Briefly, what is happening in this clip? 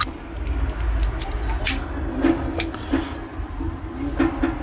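Sharp clicks and handling noises as a hand-held lighter is worked to light charcoal soaked in lighter fluid. There are several separate clicks.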